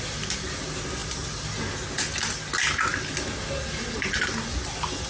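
Eggs cracked on a glass mixing bowl: a few sharp taps and cracks of eggshell against glass, the loudest cluster about halfway through.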